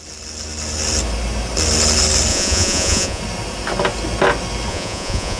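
Hand-held rotary engraving drill running, its burr grinding into crystal glass: a steady motor hum with a grinding hiss in two stretches over the first three seconds. A few light clicks follow in the second half.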